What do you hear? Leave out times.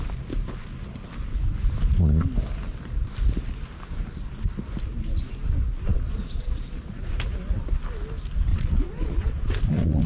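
Footsteps on a muddy earth path, with faint bird chirps.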